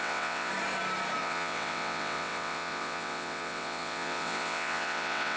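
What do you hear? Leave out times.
Electric fan blowing air up a PVC tube, a steady rush of air with a motor whine.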